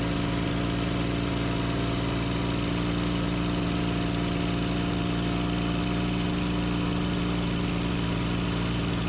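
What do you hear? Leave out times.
Sawmill engine running steadily at an even speed while sawing a hemlock log into lumber.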